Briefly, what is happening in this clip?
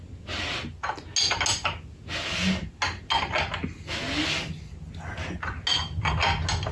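Ford 427 FE V8 being turned over by hand on an engine stand: irregular metallic clicks and clinks from the tools and valvetrain as the valves open against clay strips on the pistons in a piston-to-valve clearance check.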